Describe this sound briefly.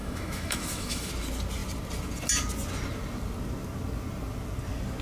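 Light, scattered clicks and taps of a metal tweezer tool against the plastic underside of a Logitech G Pro X Superlight mouse while its feet are fitted, about a dozen in all.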